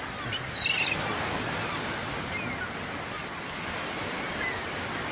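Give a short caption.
Surf washing in swells onto a shore.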